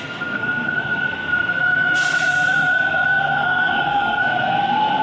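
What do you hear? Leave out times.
TTC subway train pulling out of the station, its traction motors whining.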